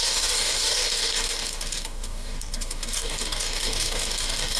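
Singer Featherweight 221 electric sewing machine running at speed while stitching fabric: a steady, rapid clatter of the needle mechanism over a quiet motor. The freshly oiled machine is still a little click-clacky. The stitching eases off briefly about two seconds in, then picks up again.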